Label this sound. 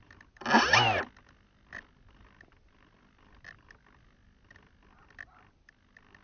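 electric motor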